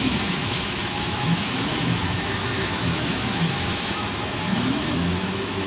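A 5-axis CNC router milling a block of wood into a ball. The spindle runs steadily with a high whine over the noise of the cutter in the wood, and a low hum rises and falls in pitch again and again as the head moves.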